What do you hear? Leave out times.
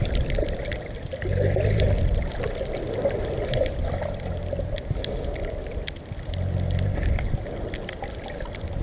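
Seawater sloshing around an action camera as it goes under at the surface.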